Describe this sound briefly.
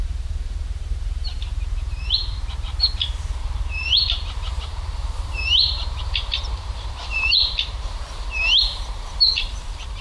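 A small bird calling over and over.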